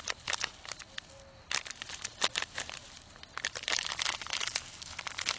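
Plastic bag of dry castable refractory crinkling and crackling as it is tipped and shaken, with the powder pouring into a metal coffee can. The crinkling is busiest in the second half.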